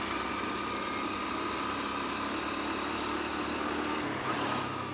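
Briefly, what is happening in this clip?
Motorcycle engine running steadily while being ridden along a road, with a continuous rush of road noise.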